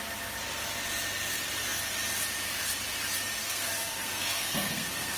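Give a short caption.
Steady machine noise with a low hum, as from a chamber vacuum packing machine's pump running, with a clear plastic bag crinkling as it is handled a few times.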